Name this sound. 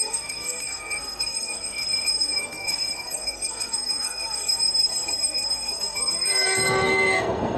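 train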